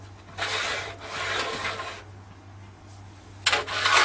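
Metal paper gauges of a manual creasing machine slid along their rail: a scraping rub lasting about a second and a half, then a shorter scrape near the end.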